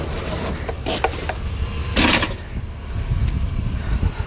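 Scrap being handled and shifted: a few light knocks about a second in, then a louder rattling clatter about two seconds in, over a steady low rumble.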